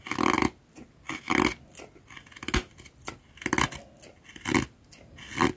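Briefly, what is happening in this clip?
Wolfgangs Lupus fixed-blade knife whittling curled shavings from bone-dry, rock-hard wood.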